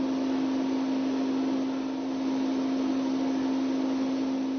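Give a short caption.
A pipe organ's 8-foot Gedeckt stop sounding one held note, middle C, over the breathy hiss of wind in the chamber. The pipe is diagnosed as sounding about a half step sharp.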